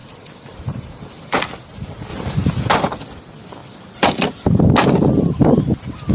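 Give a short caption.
Wood being chopped by hand.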